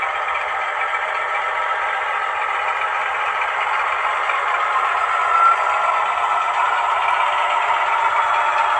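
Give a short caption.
H0 model train, a BR 106 diesel shunter model with passenger coaches, running slowly over the layout's track: a steady rattling whir of wheels and motor that grows gradually louder as it approaches.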